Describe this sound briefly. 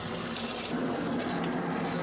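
Water rushing out of a hose into a drain pan as clean water is flushed through a tankless water heater to rinse out the descaling solution.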